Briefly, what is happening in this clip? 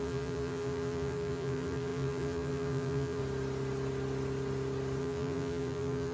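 Towing motorboat's engine running steadily at cruising speed: a constant, unchanging drone over a steady rush of wake water and wind.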